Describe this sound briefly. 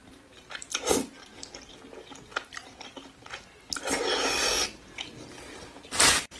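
Slurping and chewing of wide, flat noodles in a thick chili sauce.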